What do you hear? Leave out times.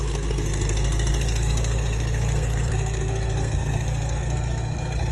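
Allis-Chalmers D17 tractor's four-cylinder engine running steadily while it works its front-end loader.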